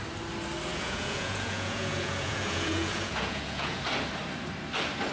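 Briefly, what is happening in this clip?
Diesel truck engine idling with a steady low hum.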